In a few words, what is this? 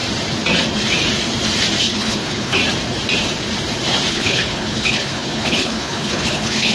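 wok stir-frying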